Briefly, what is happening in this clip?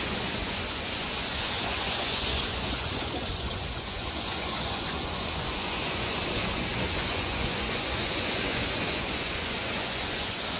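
Steady wash of sea surf on a rocky shore, with wind rumbling on the microphone.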